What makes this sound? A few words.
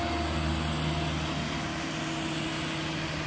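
road roller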